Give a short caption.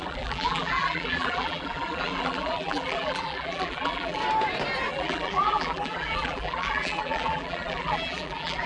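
Distant voices of softball players and spectators calling out and chatting across the field, with scattered sharp ticks and a steady low rumble underneath.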